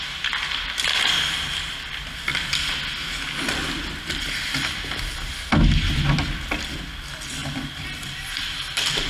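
Ice hockey play around the goal: skate blades scraping the ice and sticks and puck clacking irregularly, with one loud, heavy thud about halfway through.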